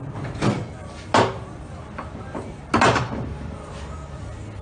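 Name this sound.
air tool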